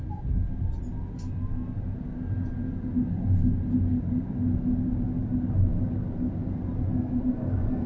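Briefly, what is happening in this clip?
Brest tram's door-closing warning.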